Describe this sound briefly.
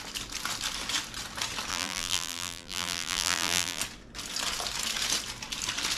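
Aluminium foil wrapped around a broiled fish crinkling as it is pulled open, in irregular rustling spells with brief pauses.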